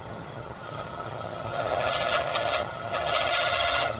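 Manual lathe turning, its cutting tool chattering against a mould's angular pin in short bursts of a rapid pulsing squeal, twice in the second half. The tool is not biting well into the pin.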